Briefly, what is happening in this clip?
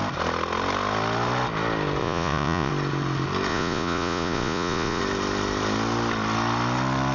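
Yamaha YZ450F single-cylinder four-stroke supermoto engine, heard close up from the bike. Its revs rise and fall over and over as it accelerates and backs off around a track, with step changes between gears.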